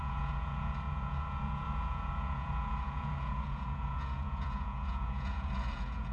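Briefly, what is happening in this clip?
Koehring 440 dragline's engine running steadily under load, heard close up from the operator's seat, while the bucket is dragged in and hoisted.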